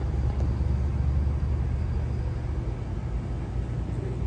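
Outdoor city background noise: a steady low rumble with no distinct events.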